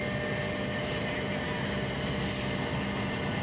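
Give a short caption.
Diesel engine and machinery of a Sumitomo HA90C asphalt paver running steadily while it lays asphalt, with a steady hum.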